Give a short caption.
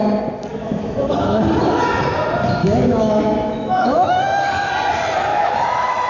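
A basketball bouncing on a hardwood gym floor during play, echoing in a large hall, with voices of players and onlookers calling out throughout.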